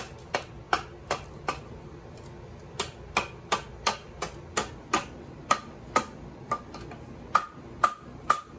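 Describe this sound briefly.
Husqvarna carpenter's axe chopping a scrap-pine spoon blank stood on a wooden log.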